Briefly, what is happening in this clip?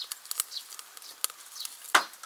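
Knife chopping green onions on a wooden table: sharp, irregular knocks, some much louder than others.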